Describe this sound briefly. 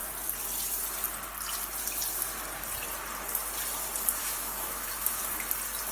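Water spraying steadily from a handheld shower head and splashing onto boots, trousers and the shower tray.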